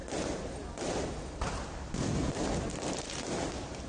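Aerial firework shells bursting overhead in a quick series of bangs, about one every half second or so. The loudest comes a little past halfway and is followed by a brief crackle.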